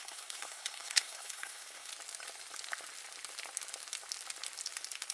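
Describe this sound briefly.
Pancake-mix bread rolls sizzling in a frying pan: a steady hiss with many small, scattered crackles and pops.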